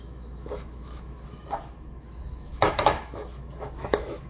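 A red spatula scraping and knocking against a nonstick wok as gochujang-glazed anchovies are tossed: a few separate scrapes, with a louder cluster about three seconds in.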